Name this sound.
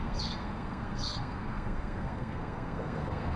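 bird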